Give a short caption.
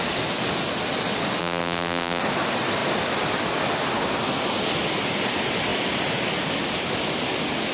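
Waterfall at Little North Fork Falls, a steady rush of falling water.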